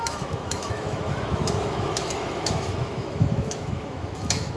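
Someone chewing a mouthful of noodles, with about ten light clicks and taps of a metal fork against a plate scattered through it.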